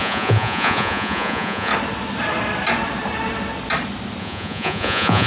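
A clock ticking about once a second, with a louder low thud about five seconds in.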